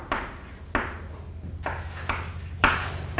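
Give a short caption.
Chalk writing on a blackboard: a string of short, sharp taps and scratches, irregularly spaced, as a formula is written out stroke by stroke.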